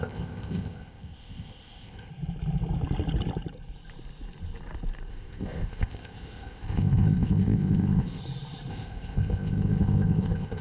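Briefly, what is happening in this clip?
Scuba diver breathing through a regulator underwater.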